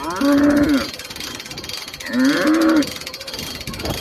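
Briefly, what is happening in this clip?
Cattle bawling.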